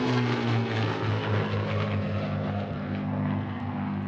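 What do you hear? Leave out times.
A P-51D Mustang and a P-63F Kingcobra fly by together in formation, their V-12 piston engines and propellers droning as the pitch drops with each pass.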